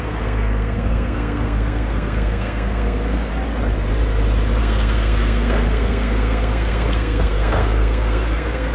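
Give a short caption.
Hydraulic crawler excavators digging, the nearest a Volvo EC210D: diesel engine running steadily under load as the boom and bucket work, with a few sharp clanks.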